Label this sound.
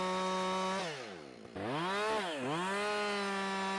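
chainsaw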